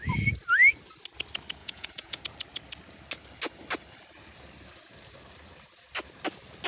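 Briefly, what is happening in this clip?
Birds chirping and whistling: a continual twitter of high chirps.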